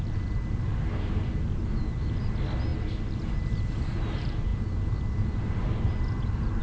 Standing at the pole of the wind energy mill. A motor plane flying across the sky, birds chirping and the movement sound of the mills wings.
Heiderscheid, Windkraftwerk
Am Mast eines Windkraftwerkes. Ein Motorflugzeug fliegt am Himmel, Vögel zwitschern und das Geräusch der sich bewegenden Windrotoren.
Project - Klangraum Our - topographic field recordings, sound objects and social ambiences
Luxembourg, 8 August 2011, 19:03